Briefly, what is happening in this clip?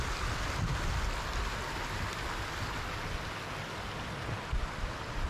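Shallow river running over stones, a steady rushing hiss of water.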